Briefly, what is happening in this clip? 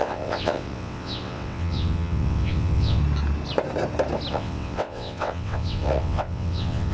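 A metal ladle knocking and clinking against a small metal pot and an enamel bowl as curry is served, a few separate strikes.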